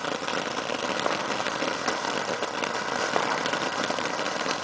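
Barrel fountain firework erupting: a steady rushing hiss of spraying sparks with scattered crackles and pops.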